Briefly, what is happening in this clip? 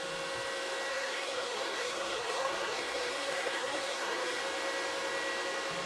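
The cooling fans of a Bitmain Antminer S19j Pro ASIC bitcoin miner are running: a steady rush of air with a high whine on top.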